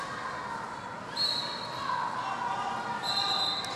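Roller derby referee whistles over the noise of the rink hall, signalling that the jam has been called off: one short blast about one and a half seconds in, then a longer blast starting near the end.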